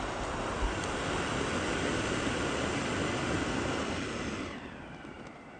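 A steady rushing noise that fades out from about four and a half seconds in.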